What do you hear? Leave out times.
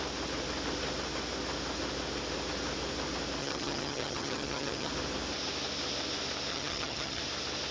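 Allis-Chalmers Gleaner M2 combine running steadily while its unloading auger pours soybeans into a gravity wagon.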